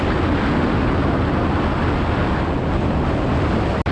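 Steady, loud rush of wind and road noise from a vehicle moving along a paved road, with no clear engine note standing out.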